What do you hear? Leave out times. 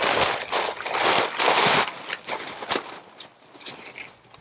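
Pop-up tent pulled from its round carry bag and thrown open.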